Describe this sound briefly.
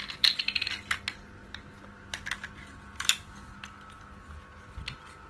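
Hard plastic toy vehicles knocking and clattering against each other and on a tile floor as they are handled, in irregular sharp clicks, some in quick clusters.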